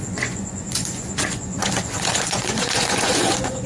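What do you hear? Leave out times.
Dry crackers being snapped by hand and a plastic cracker wrapper crinkling: scattered sharp cracks.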